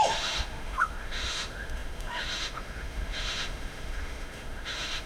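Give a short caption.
A flock of Montezuma oropendolas at a nesting colony giving display calls.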